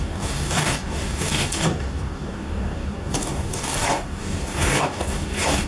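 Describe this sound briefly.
A large kitchen knife cutting through a slab of crisped-rice cereal treats on a plastic cutting board: repeated bursts of crunching and crackling as the blade is pressed down through the slab, slice after slice, with short pauses between cuts.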